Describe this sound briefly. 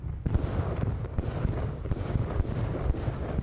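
A 131-shot compound firework cake with 25/30 mm tubes firing shot after shot at close range.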